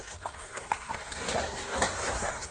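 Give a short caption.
Shallow stream water trickling.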